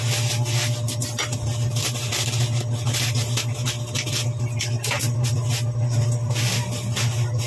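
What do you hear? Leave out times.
Scissors snipping and thin plastic noodle packets crinkling as they are cut open and handled.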